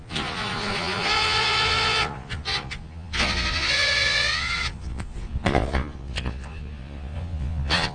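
DeWalt 20-volt cordless drill running in two bursts of about two seconds each, its whine rising in pitch as the bit works into the pickup's sheet-metal tailgate. There are a few short clicks and knocks between and after the bursts.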